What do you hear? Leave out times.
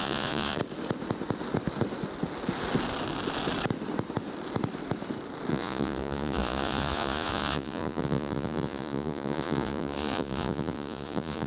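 Fireworks going off in quick succession.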